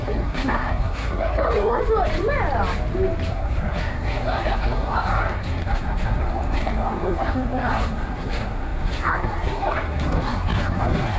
Shífēn St, New Taipei City - soundwalk